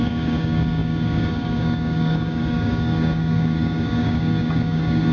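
Steady drone of a jet airliner's engines and rushing airflow heard inside the passenger cabin, with a strong low hum and several steady tones.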